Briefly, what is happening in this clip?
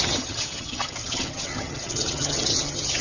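Water running from a garden hose, spraying and splashing over aquarium tubes and fittings being rinsed and onto wet concrete, steady throughout.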